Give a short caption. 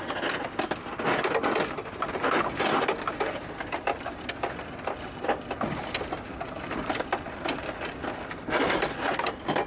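A camper van rattling and clattering as it drives slowly over a rough, rocky dirt road, heard from inside the cab. Irregular sharp knocks come as the wheels hit rocks and bumps, over a steady rumble of the ride.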